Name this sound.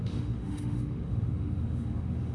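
background rumble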